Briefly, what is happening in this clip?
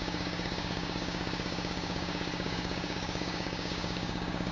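Small stationary diesel engine running steadily, driving a circular saw bench.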